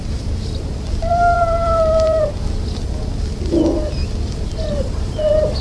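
Irish wolfhound whining: one long, steady, high whine starting about a second in, then a short rougher whimper and a few brief whines near the end, over a low steady hum.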